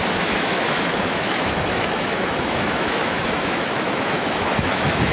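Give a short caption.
Leafy branches rustling and swishing as they are handled and heaped onto a thatched shelter: a steady dense rustle with a few louder, crisper swishes.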